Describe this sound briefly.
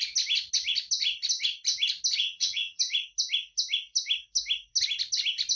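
Prenjak lumut (a prinia) singing in full voice.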